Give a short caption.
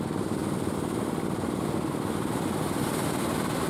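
Engine of a motorized outrigger fishing boat running steadily as it heads in from sea, over the wash of the sea.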